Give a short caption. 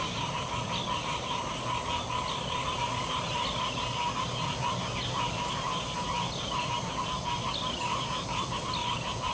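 Steady outdoor chorus of calling animals.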